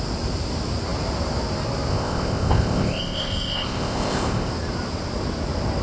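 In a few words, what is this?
ambient noise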